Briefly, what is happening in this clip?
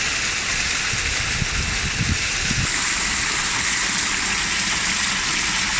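Steady rainfall on foliage, stones and paving, an even hiss.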